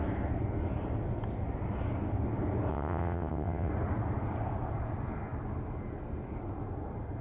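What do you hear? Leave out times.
Airbus A380-861's four jet engines (Engine Alliance GP7200 turbofans) running with a steady rumble as the aircraft taxis onto the runway.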